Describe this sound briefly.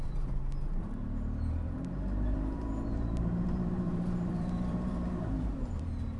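A bus's engine and drivetrain heard from inside the passenger cabin.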